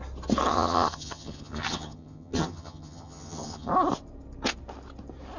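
Thumps and scuffs of a person kicking the inside of a patrol car's rear cage with her feet: about half a dozen sharp knocks at irregular intervals, with rubbing and scraping between them over the car's steady low hum.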